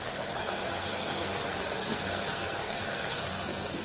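Sugar syrup boiling vigorously in a steel pan on a high gas flame: a steady bubbling hiss, the syrup not yet thick enough to form a ball.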